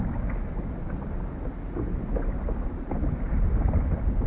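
Wind buffeting the camera microphone in a steady low rumble, with choppy water lapping and slapping against the plastic kayak hulls in small scattered splashes.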